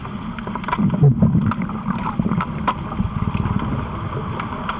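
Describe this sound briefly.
Underwater hockey play heard underwater.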